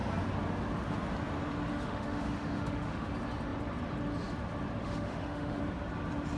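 Steady city street noise of vehicles running, with a faint low hum that comes and goes.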